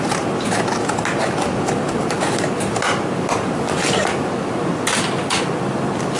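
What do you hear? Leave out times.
Scissors cutting open a stiff plastic blister pack holding an SSD, with irregular snips, crackles and rustles of the plastic as it is cut and pulled apart.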